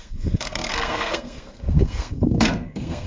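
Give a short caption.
Thin flatbread being worked on a domed metal saj griddle with a long wooden stick: irregular wooden taps and knocks, scraping, and rustling of the thin dough sheets.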